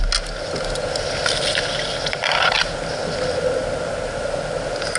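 Plastic kayak on a calm river: steady soft water noise, broken by a few light knocks and splashes, with the loudest cluster about two and a half seconds in and a single click near the end.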